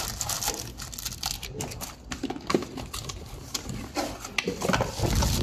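Plastic packaging bags crinkling and cardboard boxes and inserts being handled during unpacking: a dense run of crackles and small knocks, with heavier handling noise near the end.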